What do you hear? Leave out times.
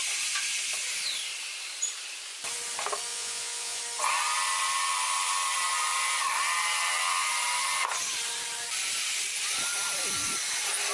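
Electric drill boring a series of holes into a wooden tabletop, its motor whine rising and falling in pitch as each hole is drilled.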